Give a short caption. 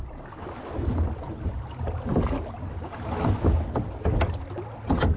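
Rowboat being rowed with a pair of oars.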